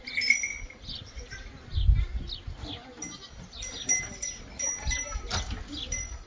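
Outdoor ambience of scattered short high chirps and animal calls, with a few low thumps; the loudest thump comes about two seconds in.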